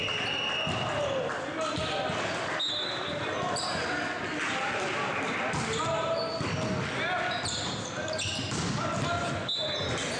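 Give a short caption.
Indoor volleyball rally in a large gym hall: players' voices calling and shouting with the hall's echo, sharp ball hits, and short high squeaks of sneakers on the hardwood court.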